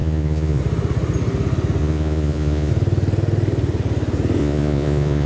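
Motorcycle engine running steadily at low speed, its exhaust pulsing rapidly and evenly.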